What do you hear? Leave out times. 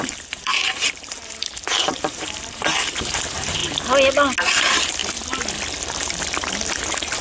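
Metal spoon stirring a simmering duck stew in a large aluminium wok, scraping and clinking sharply against the pan a few times.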